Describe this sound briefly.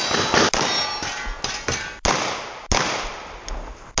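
A handgun fired in a competition string.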